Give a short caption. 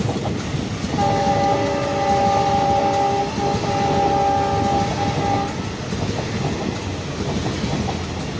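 Twin ALCO WDG3A diesel locomotives sound their horns as they pass: a short blast.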